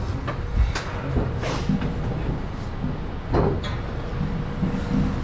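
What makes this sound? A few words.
footsteps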